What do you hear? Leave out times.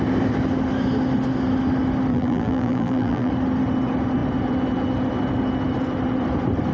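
Commuter train running at speed, heard from inside the carriage: a steady rumble of wheels on rail with a low, even hum.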